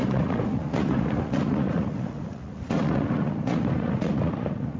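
Aerial fireworks shells bursting: two loud booms, at the start and about three seconds in, each followed by a rumbling echo and several sharper bangs.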